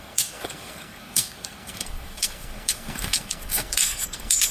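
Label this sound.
tent poles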